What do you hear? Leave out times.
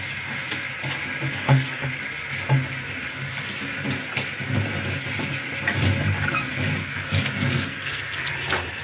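Kitchen tap running steadily into a sink while a glass refrigerator shelf in a white plastic frame is scrubbed and rinsed under it, with a few sharp knocks as it is handled.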